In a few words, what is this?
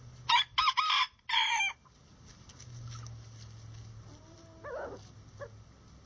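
rooster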